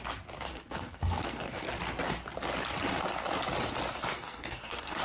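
Plastic mailer bag crinkling and crackling irregularly as it is handled and pulled open by hand.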